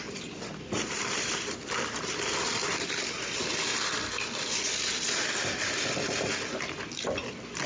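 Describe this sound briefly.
Crunchy fried onion ring being pulled apart, bitten and chewed close to the microphone.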